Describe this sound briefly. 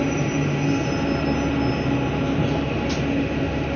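Inside a NefAZ-5299 city bus on the move: steady engine and drivetrain noise over road rumble.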